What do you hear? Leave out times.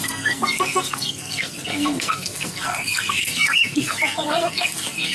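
A flock of chickens and Muscovy ducks crowding in at feeding time: hens clucking, wings flapping and short scuffling knocks.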